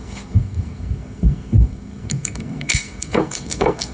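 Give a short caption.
Small metal clicks and taps from a lock cylinder being handled and worked in the hands.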